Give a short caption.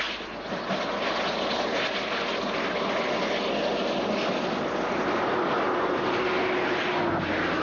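Narrow-gauge Mallet steam locomotive (U 47) hauling a train away, heard as a loud, steady rushing roar of exhaust and steam with no distinct beat, and a faint hum underneath.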